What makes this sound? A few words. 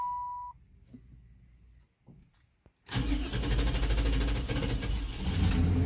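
car engine starting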